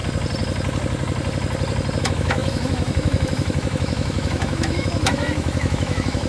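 Single-cylinder diesel engine of a walking tractor running steadily at idle, with a few sharp metal clinks of tools against it.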